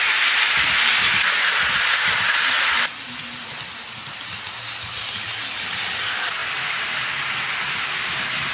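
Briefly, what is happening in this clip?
HO-scale model locomotives running on track.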